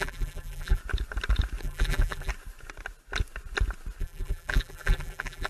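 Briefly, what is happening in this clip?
Mountain bike rattling and thudding over a rough dirt singletrack, with sharp knocks from the frame and drivetrain and scrub brushing past.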